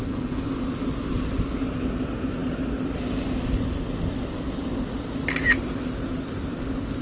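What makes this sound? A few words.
camera shutter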